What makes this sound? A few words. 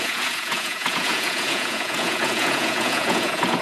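boat engine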